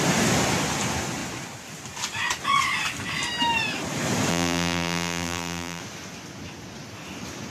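A rooster crows once, about two seconds in, with a falling tail to its call, over a steady rushing noise of sea surf that swells and fades.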